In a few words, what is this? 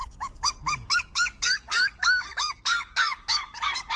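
puppy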